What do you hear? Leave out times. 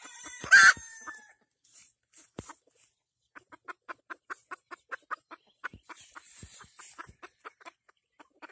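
Gamefowl chickens calling.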